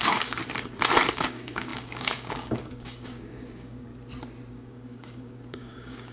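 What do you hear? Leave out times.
Crinkling and tearing of a trading-card pack's foil wrapper as it is ripped open by hand.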